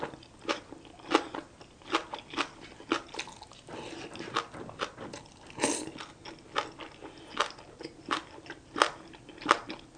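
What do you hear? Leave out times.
Close-miked eating: a person slurping instant ramen noodles and chewing with wet clicks and crunches, the crunch from spicy napa cabbage kimchi.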